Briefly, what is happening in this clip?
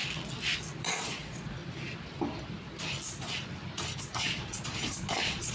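A metal spatula scrapes and turns dry rice grains around a metal pan as parboiled rice dry-roasts on a low flame, the grains rattling against the pan with each stroke.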